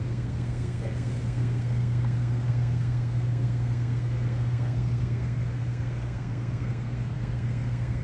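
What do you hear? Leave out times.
A steady low hum that does not change, over a faint even background noise.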